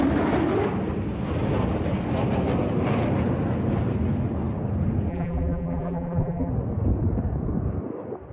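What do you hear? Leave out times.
Very loud jet noise from an F-35C Lightning II's single Pratt & Whitney F135 afterburning turbofan, a dense rushing sound that swells and fades several times.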